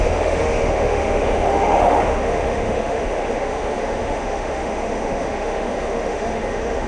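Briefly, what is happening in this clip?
On-board riding noise from a BMW R 1250 GS Adventure: its boxer-twin engine mixed with wind rush, steady at around 35 mph.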